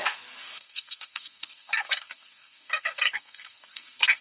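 Pork ribs, onion and garlic sizzling in a frying pan, stirred with a plastic spatula. About half a second in, the steady sizzle gives way abruptly to irregular sharp crackles and squeaky pops from the frying meat.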